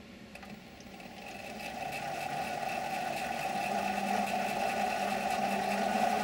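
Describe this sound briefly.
7x16 mini lathe running for a thread-cutting pass.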